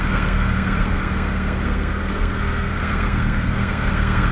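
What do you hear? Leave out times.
Motorcycle engine running steadily at cruising speed, with wind rushing over a helmet-mounted microphone.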